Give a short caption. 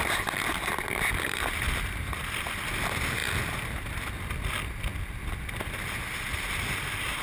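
Wind rushing over the microphone and road noise from a motorbike taxi in motion through city traffic.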